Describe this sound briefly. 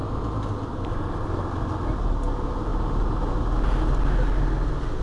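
Mercedes-Benz Citaro G C2 articulated bus running between stops, heard from inside the passenger cabin.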